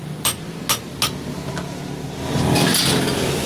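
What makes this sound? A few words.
hammer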